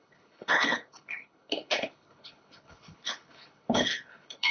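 Kitchen things being handled and set down on a table: a series of short knocks, clicks and rustles, with one knock near the end leaving a brief ringing tone.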